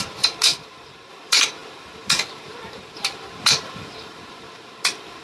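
Sharp metallic clicks from an air rifle's action being worked by hand, about eight clicks at uneven spacing, the loudest about a second in and near the middle.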